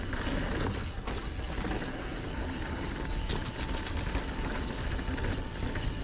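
Mountain bike riding fast down a dirt downhill trail: steady wind rush and rumble on the bike-mounted camera's microphone, with tyres on loose dirt and a few knocks from the bike over bumps.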